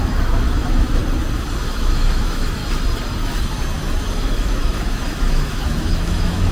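City street traffic: a steady rumble of passing vehicles, with a low engine hum coming in about five seconds in.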